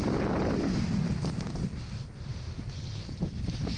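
Wind buffeting the microphone of a first-person camera during a fast ski descent in deep powder: a steady low rush, strongest in the first second and easing after, with a few brief knocks near the end.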